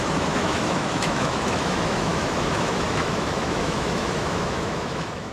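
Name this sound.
river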